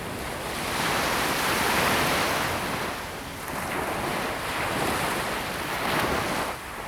貓公石沙灘, Lieyu Township - At the beach
At the beach, Sound of the waves
Zoom H2n MS +XY
金門縣 (Kinmen), 福建省, Mainland - Taiwan Border, 4 November 2014